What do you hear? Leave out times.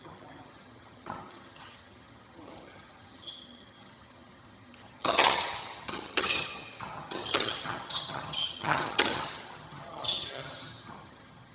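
Squash ball being struck by rackets and smacking off the court walls in two bursts of play, with sneakers squeaking on the wooden floor, echoing in the enclosed court. Quieter stretches between the bursts hold footsteps and a steady low ventilation-like hum.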